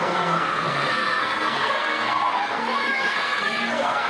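A large crowd of children shouting and cheering together, many voices at once at a steady level.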